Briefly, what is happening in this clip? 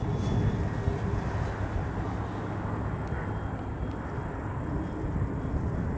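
Twin electric motors and propellers of a FlightLineRC F7F-3 Tigercat scale RC model flying past.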